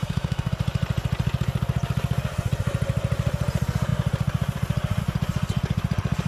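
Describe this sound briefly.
Small engine of a tracked crawler power carrier running steadily with a fast, even firing pulse as the carrier is driven across the slope.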